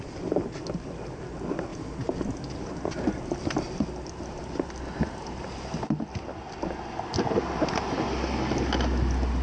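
Scattered light knocks and rubbing of hands handling an aluminum boat and its outboard during a wipe-down. A low wind rumble on the microphone builds about eight seconds in and fades before the end.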